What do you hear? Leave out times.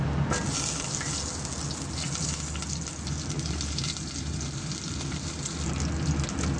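Mustard seeds and urad dal sizzling and crackling in hot oil in a stainless steel pot, with curry leaves stirred in, in bouts that come and go over a steady low hum.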